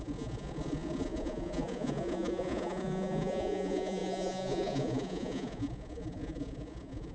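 A motor vehicle driving past close by: its engine sound swells to a peak about three and a half to four and a half seconds in, then fades away.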